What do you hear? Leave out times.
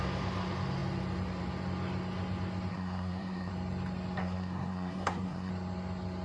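Steady low background hum with a few faint light clicks.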